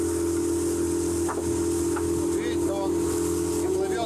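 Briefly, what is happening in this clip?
Small boat's outboard motor running at a steady speed, a constant whine over hiss.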